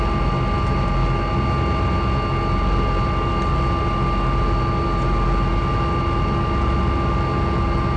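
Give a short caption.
Helicopter engine and rotor noise heard from inside the passenger cabin: a loud, steady drone with several high whining tones.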